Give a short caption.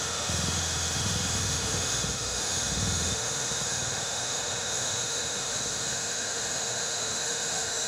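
Cordless drill motor running steadily at speed, spinning a wooden dowel through a dowel-cutting die that shaves it down to a 3/8-inch rod.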